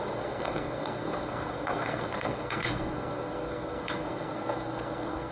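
Pruning shears snipping schefflera stems: several sharp clicks a second or more apart, the loudest about two and a half seconds in.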